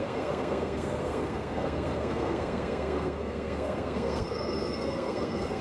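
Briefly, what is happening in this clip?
A diesel-hauled passenger train, the KA Sritanjung's locomotive and coaches, passing close by: a loud, steady rumble with the clatter of wheels over the rail joints.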